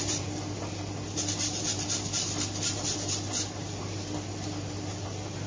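Carrot being grated on a hand grater: a run of quick rasping strokes, about six a second, through the middle, then they stop.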